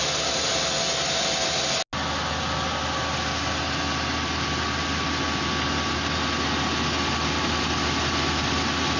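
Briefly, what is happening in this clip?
Iseki HJ6135 six-row rice combine harvester running under load as it cuts rice: a steady diesel engine drone with a few whining tones from the machine.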